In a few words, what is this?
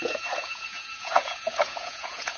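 water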